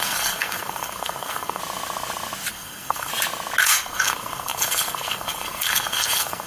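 Heart Border paper punch snapping through red cardstock with one sharp click about three and a half seconds in. Around it, softer rustling as the paper strip and punch are handled.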